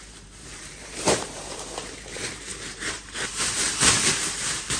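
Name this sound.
plastic bag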